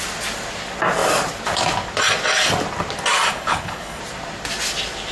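Kitchen knife scraping sliced onion off a plastic cutting board into a non-stick frying pan: a sharp knock about half a second in, then a run of scrapes lasting about three seconds.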